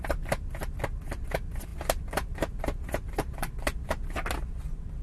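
A tarot deck being shuffled by hand: a quick, even run of card snaps, about five a second, that stops about four seconds in.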